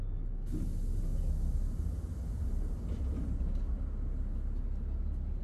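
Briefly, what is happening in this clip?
Cabin sound of a LiAZ 5292.67 city bus, its YaMZ-53624 natural-gas engine giving a steady low rumble.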